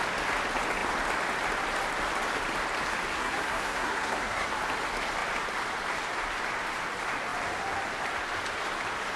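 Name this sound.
audience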